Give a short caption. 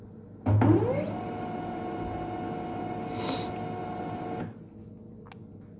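HP Laser MFP 135wr laser printer's internal mechanism starting up.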